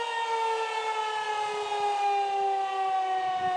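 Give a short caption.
Federal Signal 2001-SRNB rotating electromechanical siren sounding a fast wail.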